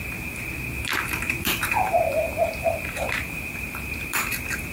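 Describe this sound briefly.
Feral cat chewing and crunching food from a plastic bowl.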